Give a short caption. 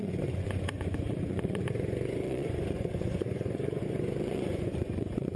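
Dirt bike engine heard from onboard the rider's own bike, revving up and down with the throttle over the trail, with knocks and rattles from the bike over bumps.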